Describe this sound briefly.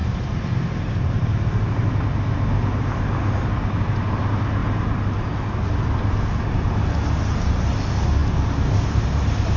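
Steady rumble of street traffic.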